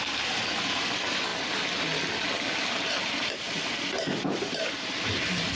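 Vegetables sizzling as they sauté in hot oil in a caldero, the oil left over from frying chicken. A cooking utensil stirs them, knocking sharply against the pot a few times in the second half.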